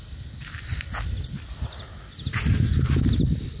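Footsteps crunching on dry leaves and earth, a few separate steps, over a low rumble on the microphone that swells loudest about three seconds in.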